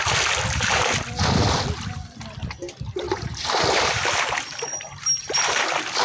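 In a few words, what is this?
water splashing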